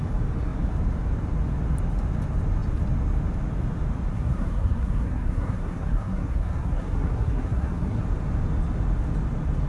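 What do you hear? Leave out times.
Steady airliner cabin noise on the landing approach: engine and airflow roar, heaviest in the low end, with a faint high whine above it.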